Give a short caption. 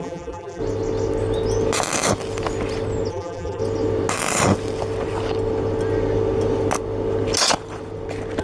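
Stick-welding arc struck in short bursts on thin 2.2 mm steel, building up weld to fill a large hole.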